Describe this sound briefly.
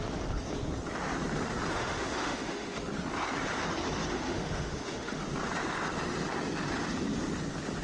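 Edges hissing and scraping over packed snow on a fast downhill run, with wind rushing over the microphone. The scraping swells in surges as turns are carved.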